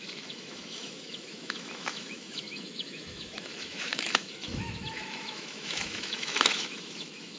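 Small birds chirping in short, quick calls throughout, over a thin steady high tone. A couple of sharp rustling clicks come about four and six and a half seconds in.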